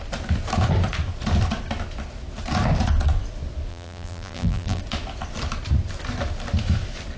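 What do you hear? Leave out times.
Bengal kitten's claws scratching and catching on a sisal-rope scratching post as it climbs, in irregular bouts of clicking scratches with soft thuds.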